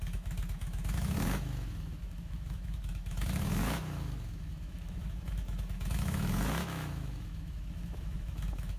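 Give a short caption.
2004 Harley-Davidson Road King Classic's Twin Cam 88 V-twin running through long fishtail exhaust pipes.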